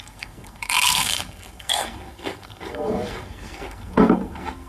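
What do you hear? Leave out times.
Close-miked eating: chewing and crisp bites into fried papad.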